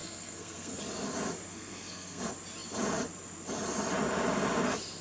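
A balloonful of syngas (carbon monoxide and hydrogen) forced out through the balloon's neck and burning as an open flame, rushing in several spurts as the balloon is squeezed, the longest lasting over a second near the middle. Insects buzz steadily underneath.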